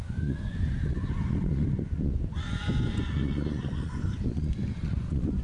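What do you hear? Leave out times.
Horses whinnying.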